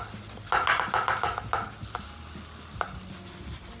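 Ground walnut shells being poured from a mug through a red plastic funnel: a quick run of sharp taps and rattles about a second in, then a short hiss of the shells pouring, and one more tap near the end.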